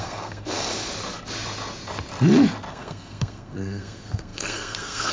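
A person breathing heavily in repeated hissing breaths, with one loud, short grunt about two and a half seconds in.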